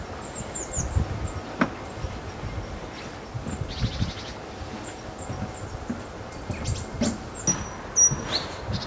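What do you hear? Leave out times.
Small birds chirping and calling, many short high notes with two brief buzzy trills. Underneath are rustling and a few sharp knocks as plants are pulled and a plastic bucket is handled and carried.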